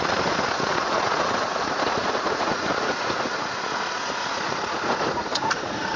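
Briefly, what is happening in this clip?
Racing kart's engine heard from a camera mounted on the kart, its pitch rising and falling with the throttle through the corners.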